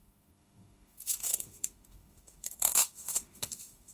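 Paper medical tape being pulled off its roll and torn by hand: a short rasp about a second in, then a cluster of quick rasps near the end.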